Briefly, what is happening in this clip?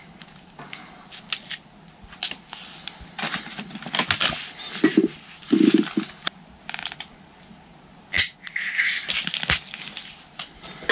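Scattered clicks, taps and rustles of hand food preparation: a small knife cutting strawberries and plastic berry clamshells being handled.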